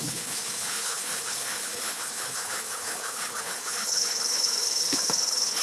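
Honey bees buzzing around an open hive, a steady busy hum. A thin high steady tone joins in for the last two seconds.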